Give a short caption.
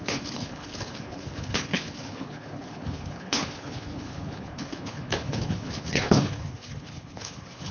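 Thin clear plastic bag crinkling and rustling in irregular bursts as hands handle and unwrap a laptop case.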